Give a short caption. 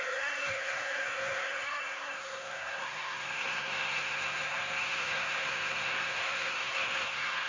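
Home-built CNC router's spindle running steadily as it mills foam, a constant whine of several held tones over a steady hiss.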